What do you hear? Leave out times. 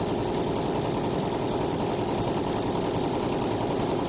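Multi-needle embroidery machine running steadily, its needle stitching fast with a constant rapid mechanical chatter.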